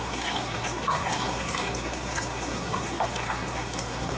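Aquarium water dripping and trickling in small, irregular plinks, over a steady low hum.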